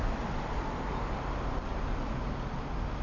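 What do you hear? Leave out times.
Road traffic noise from cars and buses on a wide city road: a steady rush with a heavy low rumble.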